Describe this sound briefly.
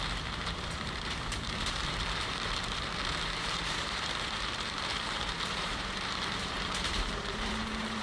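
Cummins L9 diesel engine of an Alexander Dennis Enviro500 MMC double-decker bus heard from inside, its hum rising in pitch as the bus pulls away and falling as it eases off, steady in between. Tyre and road hiss from the wet road runs underneath.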